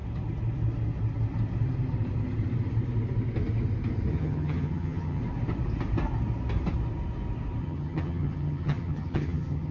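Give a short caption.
British Rail Class 14 diesel-hydraulic locomotive, its Paxman Ventura V6 diesel engine running as it approaches hauling a coach and growing louder as it comes near.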